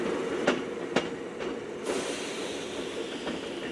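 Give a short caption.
Former Tokyu 7200-series two-car electric train (cars 7204+7305) rolling slowly through the station tracks, its wheels clicking irregularly over rail joints, with a steady hum underneath.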